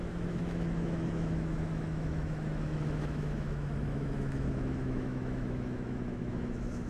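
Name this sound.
motorcycle engine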